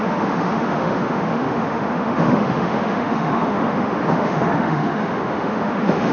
Soundscapes > Urban
Downtown City Ambiance
When I was living in San Francisco, one night, I walked down to near Union Square, and set down my recorder. Not a long loop, but it's quality. Simple sounds of the city, cut to loop for any form of application. Recorded with a Tascam DR-100mkii, processed in Pro Tools.
ambiance, ambient, city, downtown, field-recording, loop, people, soundscape, street, traffic, urban